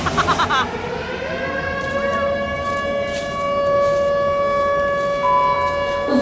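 Civil defense air-raid siren winding up, its pitch rising over the first second and a half, then holding a steady wail.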